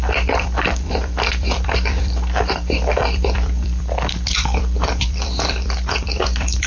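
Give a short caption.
Close-miked chewing of pizza.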